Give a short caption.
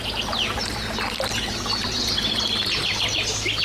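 Birds singing over a thin motor hum from the boat's brushless electric outboard.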